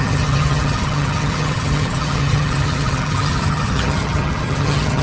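New Holland TM140 tractor's diesel engine running steadily, heard from inside the cab.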